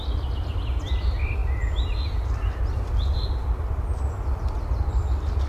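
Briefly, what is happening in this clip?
Birds calling and chirping on and off over a steady low rumble.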